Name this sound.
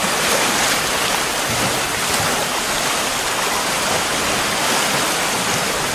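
ocean waves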